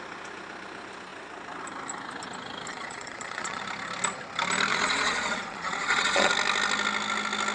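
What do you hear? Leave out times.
Zetor 7211 tractor's diesel engine running steadily while pushing snow with a rear-mounted blade.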